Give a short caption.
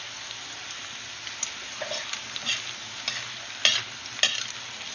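Bitter gourd, egg and tempura stir-frying in a pan: a steady sizzle, with scrapes and clinks of a metal turner against the pan.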